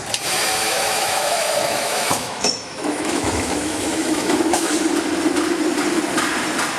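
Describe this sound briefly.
Automatic drum filler.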